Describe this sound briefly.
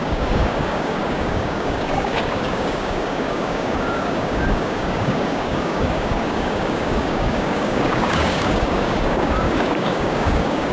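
Fast river water rushing through rapids around a kayak, with wind buffeting the camera microphone.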